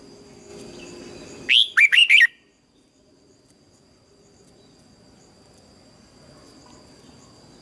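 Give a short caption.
Red-whiskered bulbul singing.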